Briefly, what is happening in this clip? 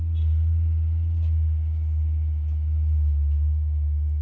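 Hino dump truck's diesel engine running as it passes close by and pulls away.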